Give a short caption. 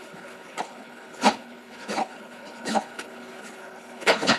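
Kitchen knife slicing an onion on a wooden cutting board.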